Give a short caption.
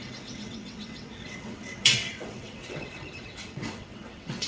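Stainless steel plates and serving bowl clinking and knocking on a table during a meal. There are a few sharp metallic clinks.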